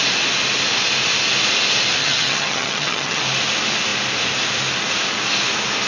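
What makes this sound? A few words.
background noise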